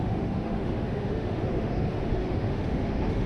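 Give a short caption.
Low rumbling drone of a horror-film score, with faint steady low tones under a rushing hiss, swelling steadily louder as it builds tension.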